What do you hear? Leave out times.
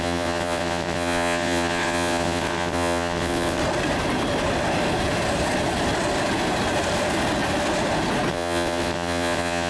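Freight train of covered grain hopper cars rolling steadily past close by: a loud, even rumble and clatter of steel wheels on rail, with a steady ringing squeal over it.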